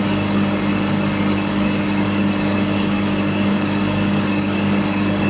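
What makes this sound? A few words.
washing machine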